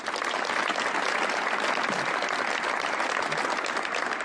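Audience applauding, a dense patter of many people clapping that starts at once as the next speaker is welcomed to the stage.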